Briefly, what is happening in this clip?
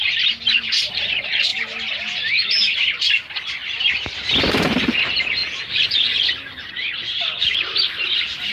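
Many small birds chirping steadily throughout.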